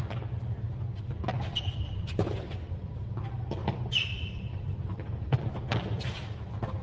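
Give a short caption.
Tennis rally on a hard court.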